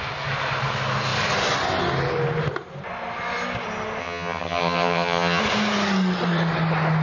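Race car engines passing at speed, one after another. The first car's engine fades about two and a half seconds in. A second car then approaches and goes by, its engine note dropping in pitch as it passes.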